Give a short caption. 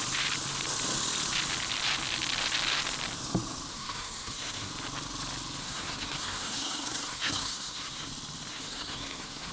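Enduro dirt bike engine running as the bike rides over a gravel track, with constant wind hiss and scattered knocks and rattles.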